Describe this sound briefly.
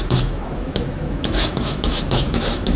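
Chalk writing on a chalkboard: a run of short, irregular scratchy strokes and taps as letters are written.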